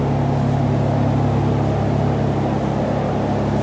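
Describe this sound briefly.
Steady low mechanical hum of running barn machinery.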